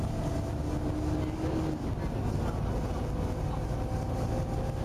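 Volvo B7TL double-decker bus's 7-litre six-cylinder diesel running with a loud cooling fan, a deep drone under a steady whine. The whine fades about two seconds in and comes back higher about a second later.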